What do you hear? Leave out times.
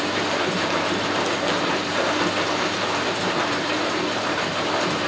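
1964 Miele Automatic 416 washing machine tumbling its wash: the drum motor hums at one steady pitch under the swish and slosh of sudsy water and laundry.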